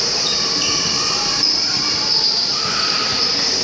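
Basketball shoes squeaking briefly on the court floor several times, over a steady high hiss of gym ambience.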